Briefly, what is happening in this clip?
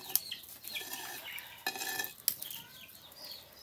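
Steel ladle scraping and clinking against an aluminium pot as cooked rice is stirred and fluffed, with a few sharp clinks through the stirring. Chickens call in the background.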